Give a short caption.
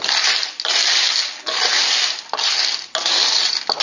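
A spatula stirring shell-on guteng in a metal wok.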